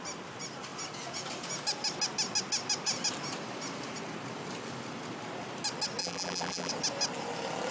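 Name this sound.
toy dog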